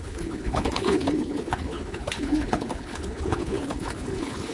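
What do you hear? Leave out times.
Racing pigeons cooing continuously on a wooden loft landing board, with occasional sharp knocks and wing flaps as birds land and move about.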